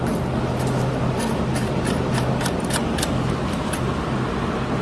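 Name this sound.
bicycle cassette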